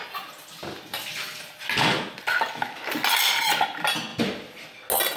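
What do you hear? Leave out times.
Dishes, metal bowls and cutlery clinking and knocking: irregular clatters, some with a short metallic ring.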